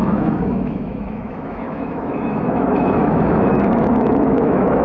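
Jet noise from a US Navy F/A-18F Super Hornet's twin turbofans during an air show demo pass. The noise eases about half a second in, then swells back to full strength.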